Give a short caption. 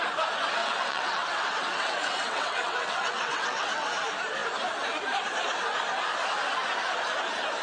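Studio audience laughing, a loud, steady wash of laughter from many people.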